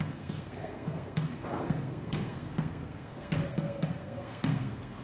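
Chalk tapping and scraping on a blackboard while writing and drawing: a string of sharp knocks at uneven intervals, with short rubbing strokes between them.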